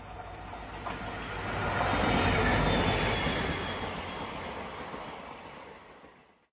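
A passenger train's coaches rushing past at speed, the rumble of the wheels on the rails swelling to a peak about two and a half seconds in and then fading. The sound cuts off abruptly near the end.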